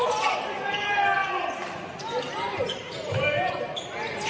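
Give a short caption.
Live game sound from an indoor basketball court: a basketball bouncing on the hardwood floor in repeated sharp knocks, with players' and bench voices calling out, all echoing in a large sports hall.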